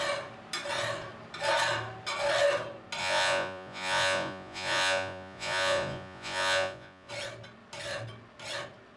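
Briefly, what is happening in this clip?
Hand file rasping along the edge of a steel billhook blade held in a vise, reshaping and sharpening the cutting edge.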